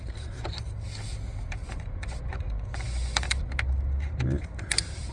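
Scattered light clicks and scrapes of a screwdriver levering a rubber vacuum hose and its clamp onto the boost solenoid's plastic fitting, over a low steady rumble.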